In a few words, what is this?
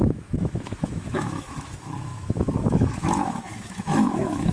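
big cats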